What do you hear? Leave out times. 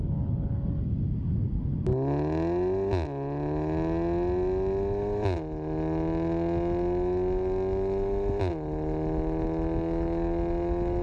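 Audi S3 8V's turbocharged 2.0-litre four-cylinder through a Fi Exhaust valved cat-back with a catless downpipe, heard close to the quad tips under hard acceleration. The note climbs through several gears with a sharp crack at each upshift.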